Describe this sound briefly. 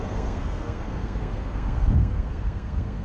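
Bus running along the road, heard from inside.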